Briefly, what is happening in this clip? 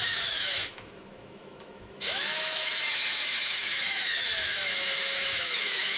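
Cordless drill/driver driving small screws, running in five separate bursts of motor whine with pauses between them; the pitch rises as each burst starts and falls through the last, longest one.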